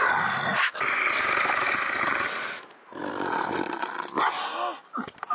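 A man growling and snarling like an animal close to the microphone: three long raspy growls, the middle one the longest, with a few short grunts near the end.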